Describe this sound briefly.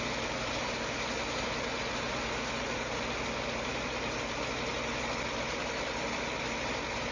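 Engine of a sand-unloading pump running at a steady drone, with the rush of a water jet washing sand into slurry in a barge hold.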